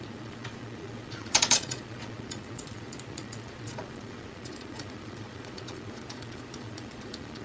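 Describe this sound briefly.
Light metallic clicks and taps of banjo tension hooks and nuts being fitted around the rim, in small scattered clusters.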